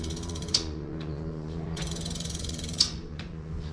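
Bicycle freehub ratchet buzzing with rapid, even clicks as the wheel spins. It runs twice, each time stopping abruptly on a sharp click, as the wheel is spun and stopped to test the freshly bled hydraulic disc brakes.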